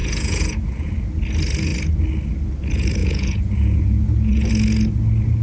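Domestic tabby cat purring close up: a steady low rumble with a soft breathy hiss that comes and goes about every second and a half as it breathes. The purr of a relaxed, contented cat.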